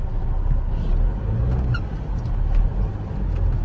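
In-cab sound of a diesel Land Rover Freelander 2 driving slowly over a rough dirt track: a steady low engine and tyre rumble with scattered knocks and clicks from the body and suspension.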